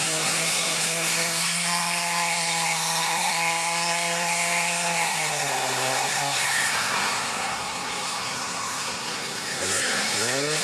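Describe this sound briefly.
Small walk-behind snow sweeper's two-stroke engine running at high revs while its rotary brush sweeps snow.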